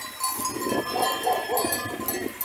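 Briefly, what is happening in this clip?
A flock of sheep bleating, many calls overlapping.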